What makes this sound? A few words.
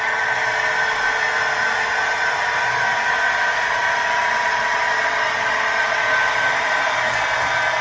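model train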